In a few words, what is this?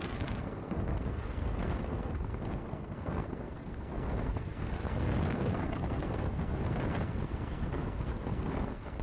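wind noise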